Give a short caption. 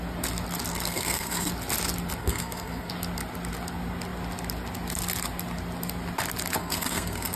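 Clear plastic packaging crinkling and crackling as hands handle and unwrap a plastic-wrapped binder and a pack of paper refills, in irregular sharp crackles over a steady low hum.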